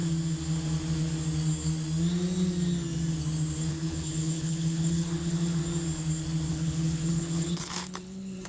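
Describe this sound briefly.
Quadcopter's electric motors and propellers running with a steady, high hum.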